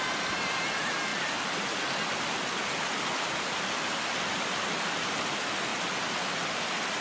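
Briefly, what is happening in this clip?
Rushing water of a shallow cascade pouring in sheets over smooth sandstone ledges, a steady unbroken rush.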